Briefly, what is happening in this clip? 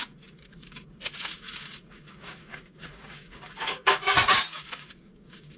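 Handling sounds of food prep on a foil-lined baking sheet: a few sharp clinks and knocks, and long stretches of foil crinkling and scraping as a knife scores a whole pompano and seasoning is shaken over it. A steady low hum runs underneath.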